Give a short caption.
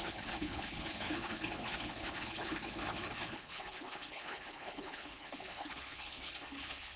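Water pouring steadily from a spout into a full ceramic outdoor bath tub, a constant splashing rush.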